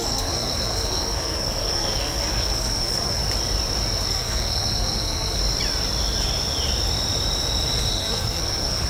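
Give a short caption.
Insects trilling steadily in two high, unbroken tones, over a low background rumble.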